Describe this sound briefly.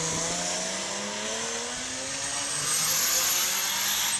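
Ferrari sports car's engine revving up, its pitch climbing in steps as the car accelerates through a turn.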